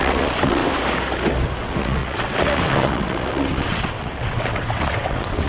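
Water rushing and splashing along the hull of a 35-foot Everglades powerboat running at speed, with wind on the microphone and a steady low engine hum underneath.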